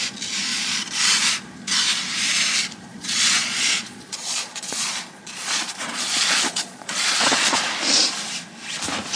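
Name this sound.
snow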